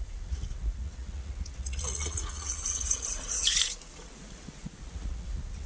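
Tequila poured from a bottle through a funnel into an empty aluminium drink can, a pour of about two seconds near the middle, over a constant low rumble.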